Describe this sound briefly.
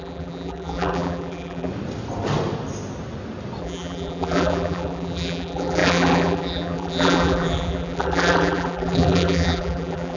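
A squash rally.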